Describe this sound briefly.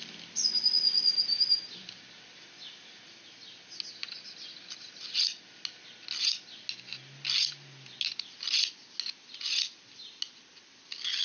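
Bahco Sharpix tungsten-carbide sharpener drawn repeatedly along a steel kitchen knife blade.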